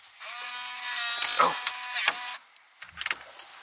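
A cabin's door lock being worked: a small motor whirs steadily for about two seconds, then a few sharp clicks follow as the lever handle is turned.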